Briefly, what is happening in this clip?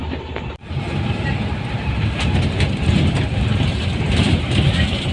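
Bus running on the road, heard from inside the cabin: a steady low rumble of engine and road noise with light rattles.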